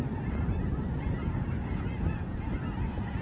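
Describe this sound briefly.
A large flock of geese honking, many calls overlapping into a continuous chorus.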